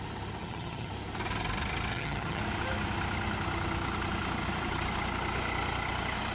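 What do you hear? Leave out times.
Swaraj tractor's diesel engine running under load.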